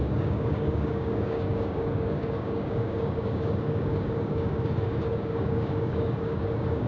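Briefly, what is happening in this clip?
Paint shaker machine running, shaking a can of paint: a steady mechanical rumble with a constant hum.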